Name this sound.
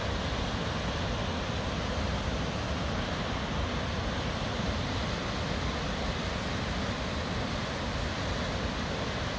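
waterfall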